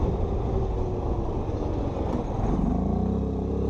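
Chinese utility ATV's engine running as it is ridden, over a low rumble of wind and tyre noise; about three seconds in the engine note climbs as it accelerates, then holds steady.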